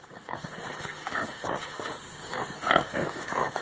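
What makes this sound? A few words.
animals fighting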